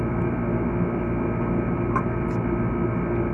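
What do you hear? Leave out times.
A steady hum made of several held tones, with a few faint short clicks scattered through it.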